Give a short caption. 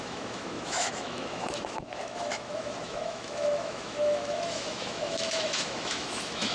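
A pile of dry pine needles burning in a metal fire pit, crackling with scattered sharp pops.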